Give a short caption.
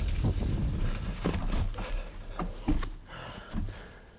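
Wind rumbling over the microphone, with scattered clicks and rattles, as a hardtail mountain bike is ridden along a trail.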